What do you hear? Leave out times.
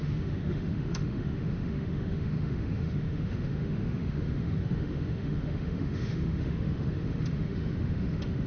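Cabin noise inside a Boeing 787-8 airliner during descent: a steady low rumble of the engines and airflow, heard from a seat over the wing.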